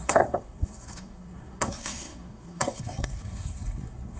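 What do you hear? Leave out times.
Machete chopping into a young green coconut on a wooden plank.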